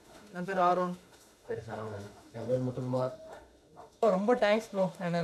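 Men's voices talking in short phrases, with a low, steady cooing, typical of pigeons or doves, in between and under the words.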